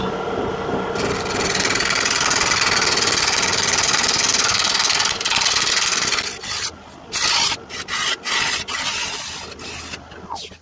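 A 1-inch scraper held on its edge shear-scraping the surface of a sycamore vase spinning on a wood lathe: a steady hiss for about four seconds, then a run of shorter strokes broken by gaps as the tool is lifted on and off the wood.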